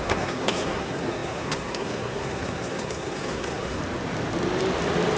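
Hotteok sizzling in oil on a flat steel griddle, a steady hiss, with scattered light clicks as metal tongs turn the pancakes and tap the griddle.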